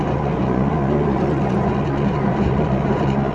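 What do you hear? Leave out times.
Motor scooter engine running steadily as it rides along, with road and wind noise.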